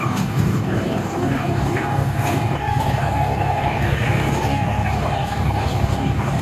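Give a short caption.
Truck engine running steadily, heard from inside the cab as it drives down a hill road.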